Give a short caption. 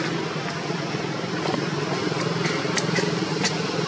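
Steady low background rumble.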